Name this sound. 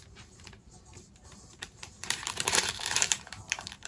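plastic wrapper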